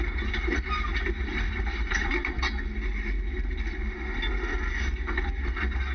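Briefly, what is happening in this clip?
4x4 driving slowly over rough dirt, heard from inside the cab: a steady low engine and road rumble with frequent short rattles and knocks from the body and interior as it rides over bumps.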